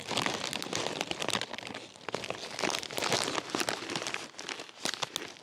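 A crisp plastic snack packet crinkling as it is handled, in irregular bursts of crackling that start just after the beginning and die away near the end.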